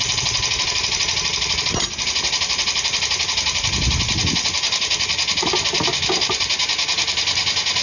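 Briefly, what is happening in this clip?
Hydraulic pump running in two long spells, pulling a glue-in bolt out of a concrete block.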